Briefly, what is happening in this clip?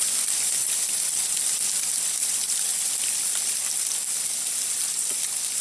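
Rain falling steadily: a fine, even hiss with scattered drop ticks, growing slowly fainter.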